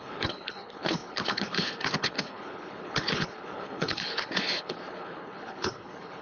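Computer keyboard keys typed in short irregular runs, then one lone click near the end.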